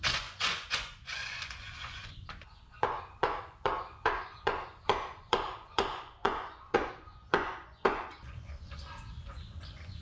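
A cordless drill whirs briefly at first. Then comes a regular run of about a dozen sharp knocks, two to three a second, as the steel oil pan of a Mercedes OM 352A diesel engine is knocked and worked loose from the block.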